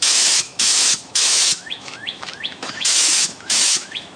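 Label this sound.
spray gun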